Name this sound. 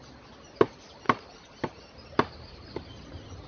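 strikes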